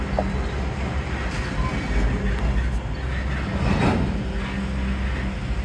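EMD GP38-2 diesel locomotive running steadily at low power, a continuous low rumble, as it shoves a freight train's cars slowly along the track.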